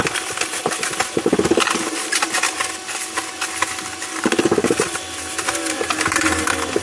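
Bed being made: a duvet smoothed and pillows plumped and set in place, with soft rustling and patting of the bedding in a few short bursts.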